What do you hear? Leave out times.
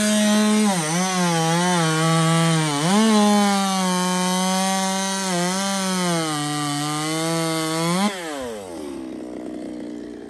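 Ported, custom-built Stihl MS200T two-stroke top-handle chainsaw running at high revs and cutting wood.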